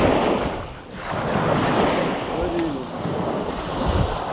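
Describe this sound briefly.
Waves washing with wind buffeting the microphone.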